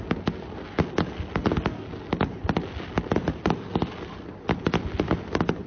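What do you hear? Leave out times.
Fireworks display in full barrage.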